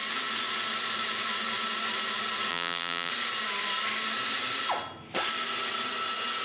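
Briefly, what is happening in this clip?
Die grinder with a long-shank carbide burr cutting into the exhaust port roof of a KMJ 345cc big-block Chevy cylinder head, shaping the port from square toward round.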